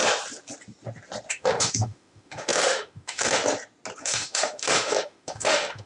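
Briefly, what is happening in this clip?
Plastic wrapping on trading-card packs and boxes crinkling and tearing as a box is torn open and its packs handled: an irregular run of crackles with a few sharper rips.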